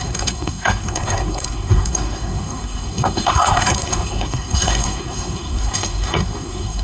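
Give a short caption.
A white plastic ladle stirring vegetables in a simmering pot of sinigang, making scattered sharp clicks and taps against the pot, about a dozen of them spread irregularly.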